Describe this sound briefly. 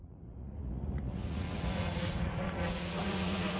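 Quadcopter's brushless outrunner motors (T-Motor MT4006) and propellers running in flight, a steady buzz that wavers in pitch as the throttle is adjusted to hold a hover. Wind noise on the microphone runs underneath, and the sound breaks off sharply several times where the shots change.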